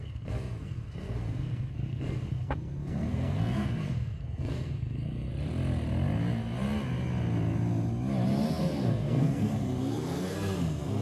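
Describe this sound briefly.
Dirt bike engine revving hard and easing off over and over, its pitch rising and falling in waves, as the bike is worked under load up a steep, muddy climb, with some clatter.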